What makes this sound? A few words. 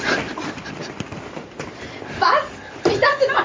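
laughter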